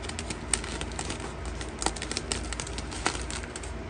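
Clear plastic packaging crinkling and rustling as it is handled, with irregular sharp clicks and crackles, the loudest about a second in and again a few times later.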